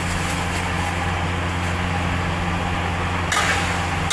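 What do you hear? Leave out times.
A metal spatula scraping and clanking against a steel wok as cubes of meat are stir-fried over a gas flame.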